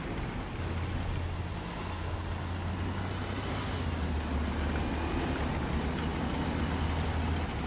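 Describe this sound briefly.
Heavy vehicle engines running in a dense, continuous noise.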